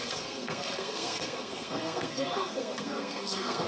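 Four sharp, evenly spaced taps about three-quarters of a second apart, a count-off before the band starts to play, over low audience chatter.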